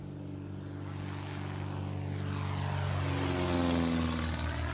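Single-engine propeller light aircraft climbing out just after takeoff with its engine at full power. It grows louder as it passes close by about three and a half seconds in, its pitch dropping as it goes past and away.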